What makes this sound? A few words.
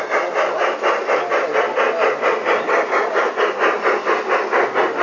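model train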